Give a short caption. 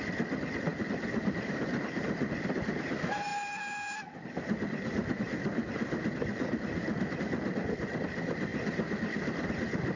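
Steam train on the move, hauled by Maunsell Q class 0-6-0 locomotive 30541 and heard from close by on board: a steady rush of wheel and rail noise with clickety-clack and a thin, steady high ring.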